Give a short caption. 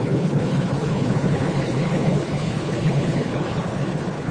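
Steady rush of air over a sailplane's canopy during the aerotow climb, with the low, even drone of the tow plane's engine ahead.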